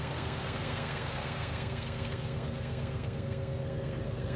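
A fishing boat's engine and deck machinery running steadily: a low, even hum with a fast throb underneath.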